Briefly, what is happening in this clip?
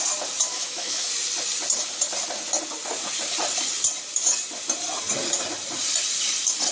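Chopped onion and tomato frying in oil in a metal kadhai, sizzling steadily, while a metal spatula stirs them and scrapes and clicks against the pan many times.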